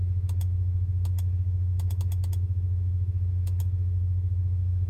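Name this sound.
clicking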